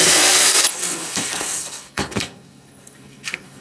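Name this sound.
jigsaw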